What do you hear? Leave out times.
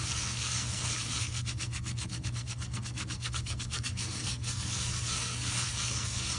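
Alcohol-soaked kitchen sponge scrubbing dried paint on a plastic spreader, a soft, steady rubbing.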